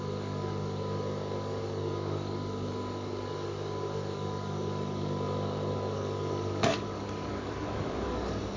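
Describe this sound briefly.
Industrial sewing machine's motor humming steadily while it idles between seams.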